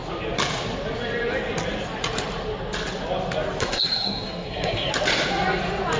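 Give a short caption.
Pickleball paddles striking a hard plastic ball: sharp pops at irregular intervals, some in quick rallies and some farther apart, echoing in a large gym hall, over a steady murmur of voices.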